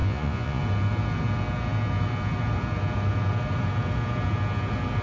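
Steady electrical hum: a low drone with a layer of fainter, higher steady tones above it, holding level throughout.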